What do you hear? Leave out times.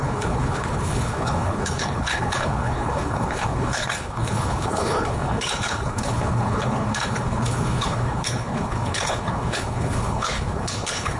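Irregular sharp metallic clicks and clinks of wrenches on the nut and bolt of an air-conditioning compressor's belt adjuster as the nut is tightened to lock the belt tension, over a steady low hum.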